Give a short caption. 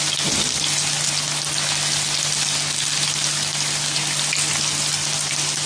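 Moong dal pakoras deep-frying in oil over low heat: a steady sizzle dotted with small crackles, over a constant low hum.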